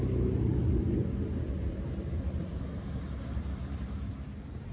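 An engine passing by, loud at first and fading away over the following seconds.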